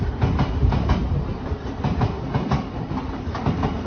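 Steady low rumble with irregular sharp clicks and clatter, a few a second.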